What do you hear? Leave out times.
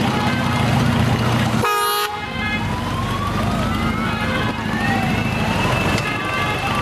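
Motorcycle engines running steadily in a slow-moving parade.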